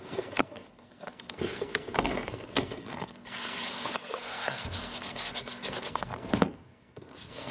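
Close handling noise: a camera being set down and rubbed against, with many sharp clicks and knocks and a crinkly rustling of cardboard and plastic packaging, densest in the middle.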